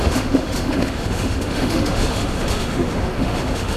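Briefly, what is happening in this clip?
Toronto TTC streetcar heard from inside while running along its street track: a steady low rumble of motors and wheels on the rails, with scattered knocks and clanks.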